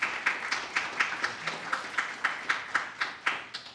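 A small group applauding, with one clapper close to the microphone standing out at about four claps a second; the clapping dies away near the end.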